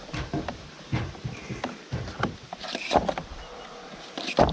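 Irregular rustling, scraping and light knocks as a camera's power cable is handled and pulled through a hole against vinyl soffit and siding, with a louder thump near the end.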